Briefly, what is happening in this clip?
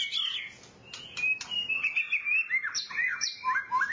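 A white-rumped shama of the Medan type singing hard and almost without a break: a loud, constantly changing run of whistled phrases, rapid trills and sharp ticking notes, with only a couple of brief pauses.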